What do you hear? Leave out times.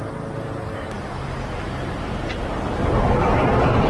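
Road traffic passing close by: a steady engine hum.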